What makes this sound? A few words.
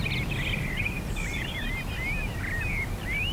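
bird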